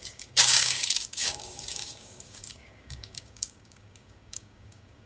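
Plastic piping bag crinkling and rustling as it is picked up and handled, loudest for about a second, followed by a few faint light clicks and taps.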